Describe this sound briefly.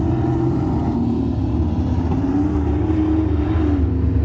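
Several dirt-track stock car engines running hard in a race, overlapping, their pitch rising and falling as the pack accelerates and lifts around the oval.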